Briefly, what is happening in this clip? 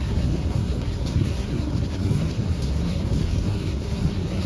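Steady cabin noise of a car driving on a wet highway in the rain: a deep rumble of tyres and road with a hiss of spray and rain on the windshield, with faint scattered ticks of raindrops.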